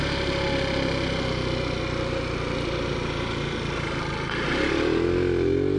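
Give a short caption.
Taotao Zummer scooter's small four-stroke engine, ridden with wind noise.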